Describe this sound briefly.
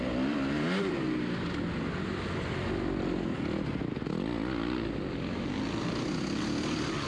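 Motocross bike engine heard from on the bike.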